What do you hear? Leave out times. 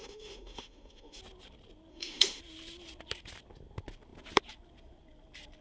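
Footsteps clicking over rocks in a shallow creek, with a faint trickle of water.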